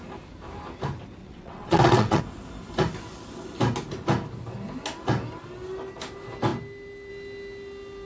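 Sony VCR's mechanism loading a VHS cassette: a series of mechanical clicks and clunks as the tape is drawn in and threaded, then a motor whine that rises in pitch about four and a half seconds in, holds steady for about three seconds and cuts off suddenly.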